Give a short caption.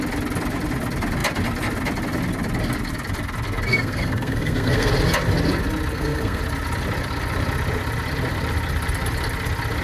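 Simplex narrow-gauge locomotive's engine running steadily as it moves, heard from inside its open cab, its note shifting a little in pitch.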